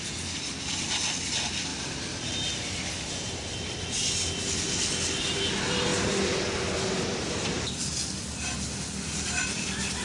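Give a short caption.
High-pressure washer running, its water jet hissing against the tractor's engine parts and front wheel over a steady low hum.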